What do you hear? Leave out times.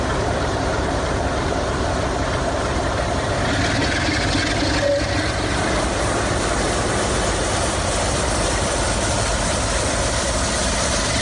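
A Class 47 diesel locomotive's twelve-cylinder Sulzer engine runs with a steady, heavy drone as the train rolls slowly past, with a few clanks of wheels and couplings.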